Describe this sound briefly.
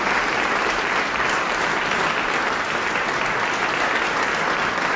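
Audience applauding in a concert hall.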